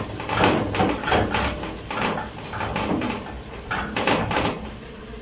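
Silicone spatula stirring sautéed onions and grated tomato in a stone-coated pot, a run of short scraping strokes about two a second that stops about four and a half seconds in.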